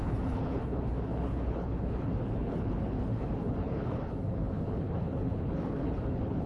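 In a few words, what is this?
car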